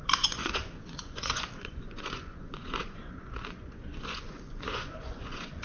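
A person biting into and chewing a crisp chip topped with crab dip, with irregular crunches about two or three times a second.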